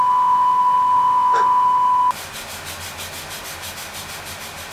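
Steady 1 kHz test tone of a TV color-bars signal, cutting off abruptly about two seconds in. Then a much quieter, steady rubbing noise with a faint regular pulse.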